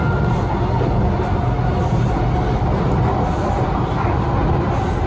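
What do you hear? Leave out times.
Cabin running noise of an SMRT C751B (Kawasaki & Nippon Sharyo) metro train under way: a steady low rumble of wheels on rail, with a faint whine that drifts slowly in pitch.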